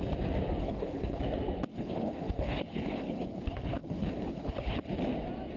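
Aerial firework shells bursting overhead in quick succession: sharp bangs every second or so over a continuous low rumble of the display.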